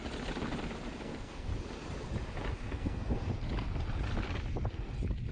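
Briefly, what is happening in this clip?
Wind buffeting the microphone of a camera on a mountain bike descending a dirt trail at speed, over the rumble of tyres on loose dirt and gravel, with short rattling knocks from the bike over bumps throughout.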